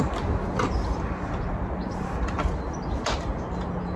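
A few light clicks and taps as a screwdriver turns the plastic quarter-turn fasteners of a car's boot floor panel, the sharpest click about three seconds in, over steady outdoor background noise.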